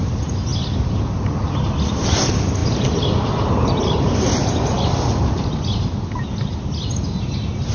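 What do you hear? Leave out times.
Birds chirping here and there over a steady low outdoor rumble.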